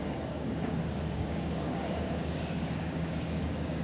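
Helicopter flying overhead: the steady drone of its engine with the low, regular beat of the rotor blades.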